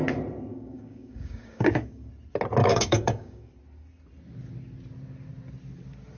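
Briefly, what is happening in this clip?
Hammer blows on a metal spanner wrench, tightening the tub's retaining nut in an Easy 15 kg washing machine until it reaches its stop. The blows come singly and in a quick cluster, about nine in all, some ringing briefly.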